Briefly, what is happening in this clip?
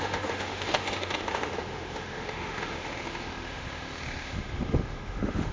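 An engine running steadily with a low hum, slowly growing fainter.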